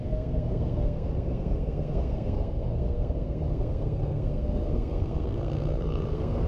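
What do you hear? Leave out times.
Heavy wind rush over the microphone of a sport motorcycle at road speed, with the engine's pitch rising several times as it accelerates.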